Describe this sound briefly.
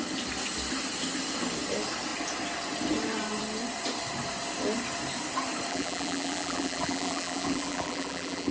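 Water running steadily from a bathroom sink faucet into the basin.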